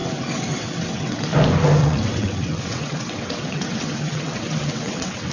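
Thick spinach saag simmering in an open kadhai on a gas stove, bubbling and spattering as a steady hiss. A soft low thump comes about one and a half seconds in.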